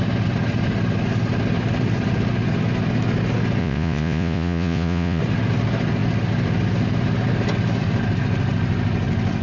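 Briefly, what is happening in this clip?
An engine running steadily.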